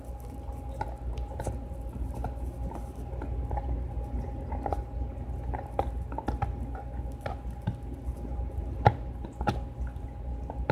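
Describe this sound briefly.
A dog chewing and gnawing on a hard Indestructibone chew bone, her teeth making irregular sharp clicks and scrapes against it, over a faint steady hum.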